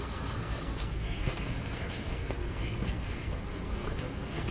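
Scratchy rubbing and rustling over a steady low rumble, with a few faint clicks.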